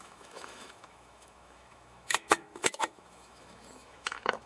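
Metal valve cover of a small OHV lawnmower engine being pried loose with a large flat screwdriver. It gives sharp metallic clicks and knocks in a quick cluster about halfway through and another near the end, as the cover breaks free of the gasket-maker seal.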